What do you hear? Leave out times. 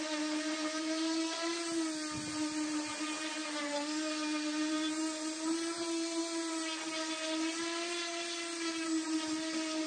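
Electric random orbital sander running steadily against the wooden face of a cricket bat, its motor whine holding an even pitch.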